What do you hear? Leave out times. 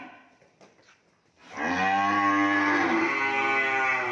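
Cattle mooing again and again: about six long, drawn-out moos with short pauses between them.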